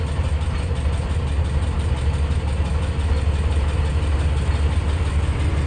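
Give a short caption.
A boat engine idling steadily with a deep, even drone.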